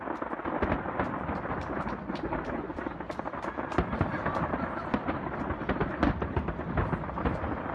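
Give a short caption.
Fireworks display: a dense barrage of bursting aerial shells, a continuous rumble packed with many sharp bangs and cracks that overlap without pause.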